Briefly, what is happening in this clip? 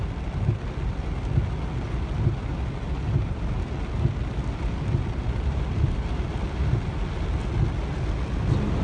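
Heavy rain beating on a car's roof and windshield, heard from inside the car as it drives through floodwater.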